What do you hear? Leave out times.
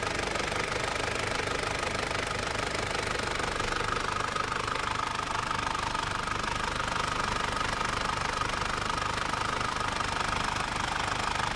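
Mitsubishi 4M40 2.8-litre four-cylinder diesel idling steadily with its diesel clatter, heard close up in the open engine bay.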